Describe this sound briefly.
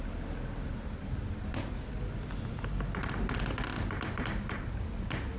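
Fingertips tapping on a floor.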